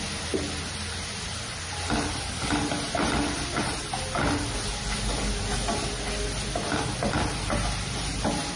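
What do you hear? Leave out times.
Spatula stirring and scraping sautéing onions and chillies in a hot non-stick frying pan: irregular scraping strokes over a steady sizzle.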